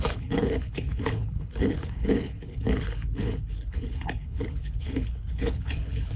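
Chewing a mouthful of fried chicken sandwich, the crisp breading crunching with each chew, about two chews a second.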